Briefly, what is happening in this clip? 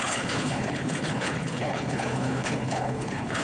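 Shopping cart being pushed across a store floor, its wheels rattling steadily over a low steady hum.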